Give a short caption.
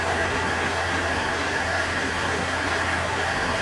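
Diesel engine of a stationary KiHa 110 series railcar idling steadily close by.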